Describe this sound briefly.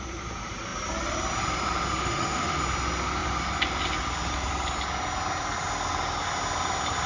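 Electric motor and reduction gearbox driving a Porkert meat grinder, speed-controlled by a frequency inverter, running with a steady hum and whine.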